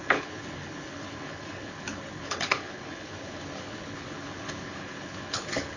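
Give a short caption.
Onions sizzling in oil in a pot, a steady hiss, as quartered tomatoes are pushed off a wooden cutting board into the pot with a knife. Short knocks and scrapes of the knife and board come now and then.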